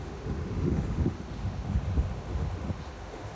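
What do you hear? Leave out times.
Wind buffeting the microphone.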